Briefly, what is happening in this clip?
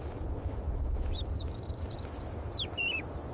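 A small songbird chirping and twittering in three short spells of high notes, over a steady rushing background with a low rumble.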